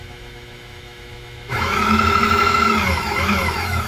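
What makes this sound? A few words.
power feed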